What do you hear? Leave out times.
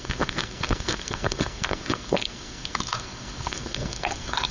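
Crisp potato and sweet potato chips being bitten and chewed close to a microphone: rapid, sharp crunches that come in heavier bursts several times.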